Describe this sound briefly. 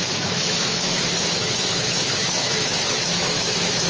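Four-track pharmaceutical strip packing machine running at a steady speed, sealing tablets into foil strips, with a continuous mechanical whir and hiss.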